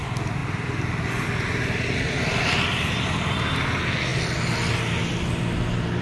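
Steady engine hum of motor traffic on the adjacent road, growing louder near the end as a vehicle approaches.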